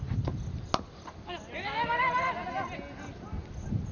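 Cricket bat striking the ball, a single sharp crack about a second in, followed by a long, wavering shout from a player lasting about a second.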